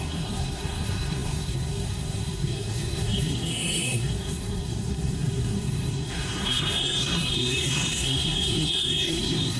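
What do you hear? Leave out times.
Road traffic: a steady rumble of passing vehicles.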